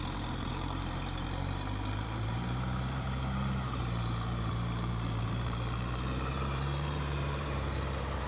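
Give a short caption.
Kubota tractor's diesel engine running under load as it tills wet paddy mud, its pitch rising and falling.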